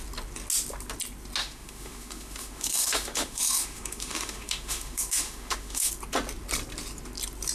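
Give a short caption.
A person eating noodle soup close to the microphone: irregular chewing and slurping sounds, with spoon and chopsticks clicking against a metal tray and small dishes.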